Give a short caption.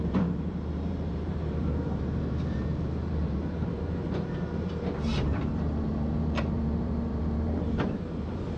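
Volvo excavator's diesel engine running steadily under work, its note shifting now and then, with scattered sharp knocks and clanks from the machine as it digs out trees.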